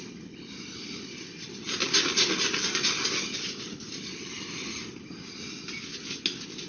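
Carnavis & Richardson two-band badger shaving brush swirling lather over the face and stubble, a soft, wet scratching, loudest from about two to three and a half seconds in.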